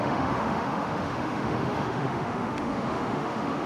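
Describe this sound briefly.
Steady road traffic noise, swelling and fading slowly as vehicles pass.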